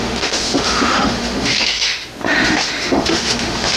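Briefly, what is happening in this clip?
Hands handling packaging on a tabletop: plastic wrapping rustling and crinkling, with irregular knocks and taps as cardboard boxes are moved and set down.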